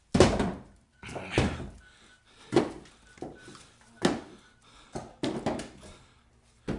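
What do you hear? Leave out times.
Split ash firewood being unloaded and stacked by hand.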